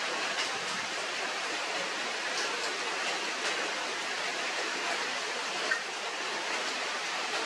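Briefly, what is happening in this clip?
Steady, even rushing noise like falling or running water, with a few faint clicks.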